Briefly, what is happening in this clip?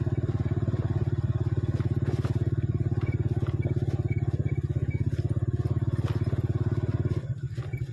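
Motorcycle engine running as it rides along a dirt track.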